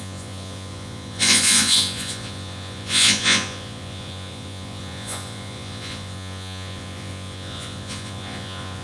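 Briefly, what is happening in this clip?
Steel wrenches clinking against a Shimano rear hub's axle, cone and locknut as they are fitted for tightening the cone: a few short clusters of sharp metal clinks.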